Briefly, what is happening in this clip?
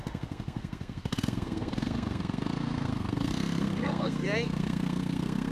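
Motorcycle engine running while riding.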